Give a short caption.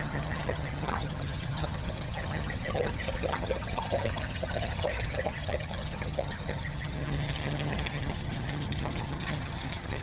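Mountain bike rolling over a dirt and gravel path: a steady crunching hiss from the tyres on grit.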